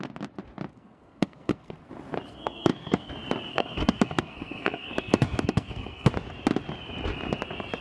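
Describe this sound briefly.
Fireworks display: aerial shells and rising comets going off in a rapid, uneven barrage of sharp bangs and crackles.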